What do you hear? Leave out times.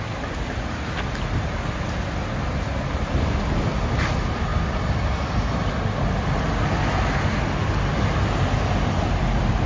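Road traffic.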